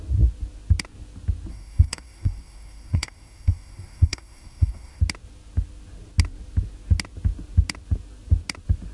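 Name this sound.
computer mouse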